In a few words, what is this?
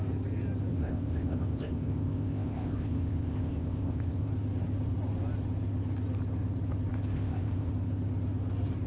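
engine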